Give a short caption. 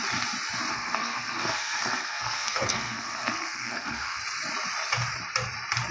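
Spinach, onions and crushed peanuts being stirred and turned with a spatula in a hot frying pan.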